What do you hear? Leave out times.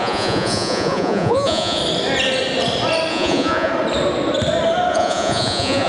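Sounds of a basketball game in a gym: a basketball bouncing on the hardwood court and a few short sneaker squeaks, under continuous indistinct shouting and chatter from players and spectators, echoing in the large hall.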